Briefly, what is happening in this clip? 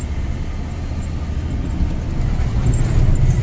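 Steady low engine drone and road noise heard from inside a vehicle's cab as it drives along a rough dirt haul road, with light rattling.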